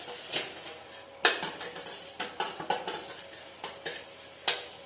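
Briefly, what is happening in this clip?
Stainless steel plates, pots and bowls clinking and clattering against one another as they are washed by hand, with irregular sharp knocks.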